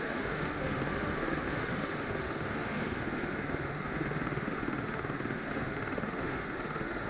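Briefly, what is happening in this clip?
Sud Aviation Gazelle helicopter running on the ground during start-up: its Turboméca Astazou turboshaft gives a loud, steady rush with a high whine that climbs slowly in pitch as the engine and rotor spool up.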